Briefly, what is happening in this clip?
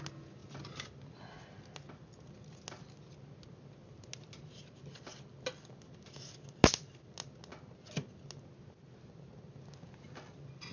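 Scattered metallic clinks, scrapes and knocks of a metal tool and kindling being handled in a wood stove's firebox, with light crackling from the small paper-and-cardboard fire.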